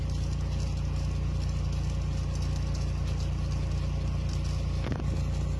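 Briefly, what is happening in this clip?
An engine running steadily with a low hum, under a constant hiss of water spraying from irrigation sprinklers.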